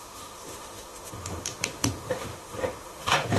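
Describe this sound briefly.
Plastic K'nex pieces clicking and clattering as they are handled and snapped together.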